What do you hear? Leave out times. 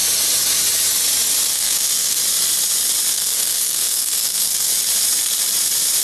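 Handheld electric fogger running and spraying mist, a steady, loud, high hiss.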